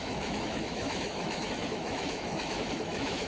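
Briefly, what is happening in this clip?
Passenger express coaches passing close at speed, wheels clattering over the rail joints in a dense, rapid rhythm.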